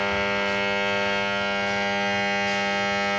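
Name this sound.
contactor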